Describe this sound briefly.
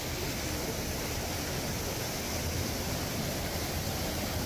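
Artificial rockwork waterfall pouring into a shallow pool: a steady, loud rush of splashing water.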